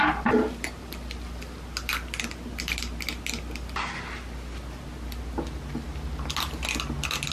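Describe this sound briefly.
Scattered clicks and knocks of handling cup and machine.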